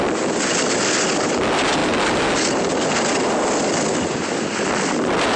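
Steady rush of wind on the microphone while skiing downhill, mixed with skis sliding and scraping on packed snow.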